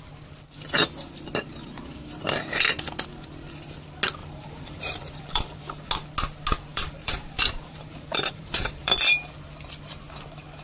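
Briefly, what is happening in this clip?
Sharp metallic clicks and clinks of steel on steel as circlip pliers, a spring-steel circlip and a bearing and gear housing are handled on a steel plate.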